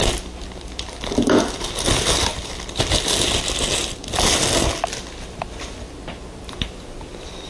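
Thin plastic bag crinkling and rustling in irregular bursts as a plastic extension pipe is pulled out of it, with a few sharp clicks. The rustling dies down over the last few seconds.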